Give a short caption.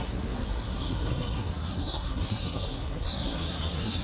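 Steady low rumble of wind and road noise from a car driving.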